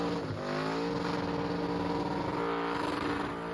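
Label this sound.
burnout car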